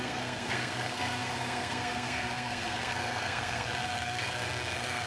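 Thermal fogging machine running with a steady, unchanging engine drone as it puts out insecticide fog.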